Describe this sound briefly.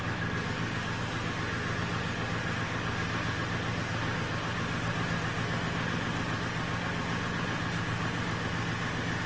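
A steady mechanical hum, like a motor running, holding one constant pitch with several tones and no change in level.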